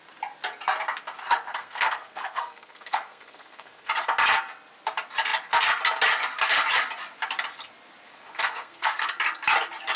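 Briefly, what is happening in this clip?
Steel roll cage tubes and mounting plates clanking and scraping against the car's thin sheet-metal body while the half cage is set in place: an irregular run of sharp metallic clinks and knocks.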